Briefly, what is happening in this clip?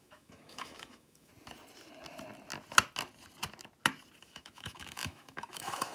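Playing cards and a board game's box insert being handled: decks set down and slid into the tray's compartments, giving a run of sharp clicks and taps with light scraping and rustling.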